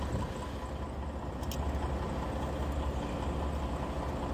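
Semi-truck diesel engines idling with a steady low rumble.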